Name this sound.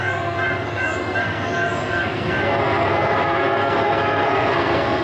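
train horn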